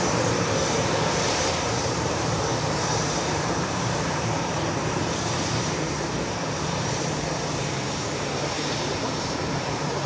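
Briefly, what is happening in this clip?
Airbus A320's twin jet engines running at taxi power as the airliner taxis close by.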